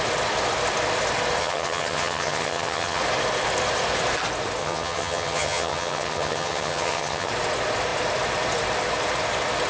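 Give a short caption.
Breaded mullet deep-frying in vegetable oil in a pot: a steady sizzle.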